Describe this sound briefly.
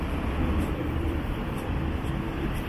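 City road traffic: motor vehicles running and passing with a steady low engine rumble.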